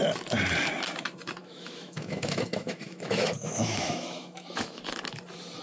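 Cloth rustling and handling noise, with irregular crackly scrapes and a few sharp knocks, as a phone is moved against a fleece blanket.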